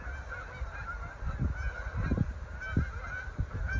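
A flock of geese flying over, honking over and over with many short calls overlapping. Low rumbling thuds on the microphone sound underneath.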